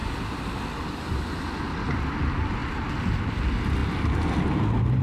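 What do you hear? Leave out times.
A car drives along a wet road, its tyres hissing steadily and growing louder as it approaches.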